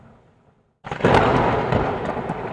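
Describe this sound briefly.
Volcanic eruption explosions.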